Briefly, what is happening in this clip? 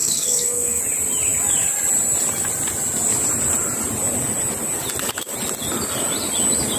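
Forest birds chirping in short quick calls, over a steady high-pitched buzz and a soft even rustle.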